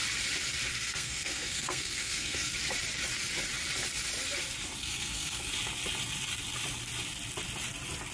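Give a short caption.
Crushed cup-ramen noodles and rice stir-frying in a frying pan over a gas flame, sizzling, while two wooden spatulas scrape and tap against the pan.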